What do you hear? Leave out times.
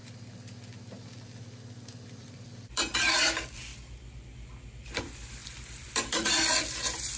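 Steel spatula scraping and knocking on a cast-iron tawa as a stuffed paratha is turned and pressed, with light sizzling underneath. There are a few louder scraping bursts and scattered sharp clicks.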